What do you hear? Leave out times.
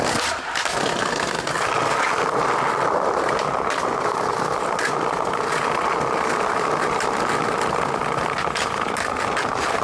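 Skateboard wheels rolling steadily over concrete and brick pavement, with frequent clicks and knocks from the boards.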